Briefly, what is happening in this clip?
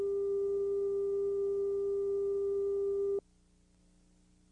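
Steady television test-pattern tone, one unwavering pitch with faint overtones.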